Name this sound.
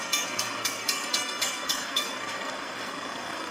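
crossing bell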